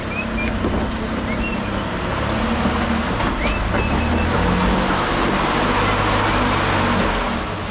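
Off-road vehicle's engine running steadily at low speed, with a noisy rush that swells through the middle and a few sharp clicks or knocks, the clearest about three and a half seconds in.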